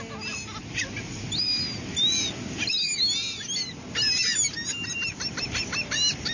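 A flock of laughing gulls calling constantly, many short, arched calls overlapping one another, as the birds crowd in begging for food being hand-fed to them. A low steady rush lies beneath.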